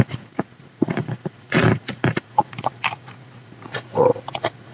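Irregular, scattered clicks and taps of a computer keyboard and mouse.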